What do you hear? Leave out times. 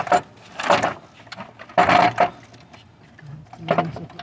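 Irregular clicks, knocks and rattles as the valve cover of a 2007 Hummer H3's 3.7 engine and the plastic wiring-harness connectors around it are shifted and worked out by hand.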